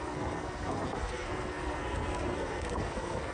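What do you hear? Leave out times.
Zero 10 electric scooter riding along a tarmac path. Wind rushes over the microphone and the tyres rumble, under a faint steady hum from the hub motor that drifts slowly in pitch. There are a few sharp knocks from bumps along the way.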